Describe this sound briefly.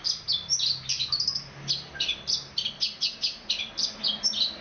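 Long-tailed shrike (cendet) singing loudly and at length: rapid, high chattering chirps in the style of fighting Eurasian tree sparrows.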